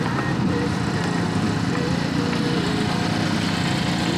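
Steady hum of a car's engine and road noise, heard from inside the moving car.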